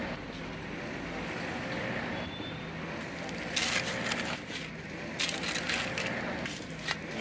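A long-handled hoe scraping and digging into loose murram gravel, with three short crunching strokes about a second and a half apart in the second half.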